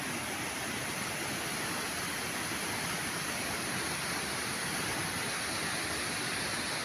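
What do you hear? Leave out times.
Water pouring over a curved concrete overflow weir and churning below it.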